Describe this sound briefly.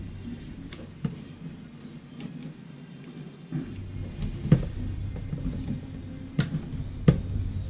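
Scattered light clicks, knocks and rattles of a wire and a length of flexible metal electrical conduit being handled and worked by hand.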